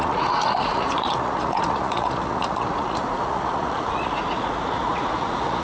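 Dark lager being poured from a glass bottle into a stemmed glass: faint pouring with a few small gurgles and drips in the first half, then a soft steady wash of liquid.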